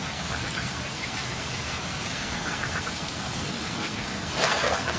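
Steady rain falling on open water, an even hiss of drops, briefly louder about four and a half seconds in.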